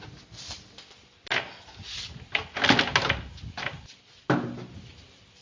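Molded plastic garden chairs being lifted and set down on a tiled floor: several hollow knocks and clatters, the loudest a little past the middle and a sharp one about four and a half seconds in.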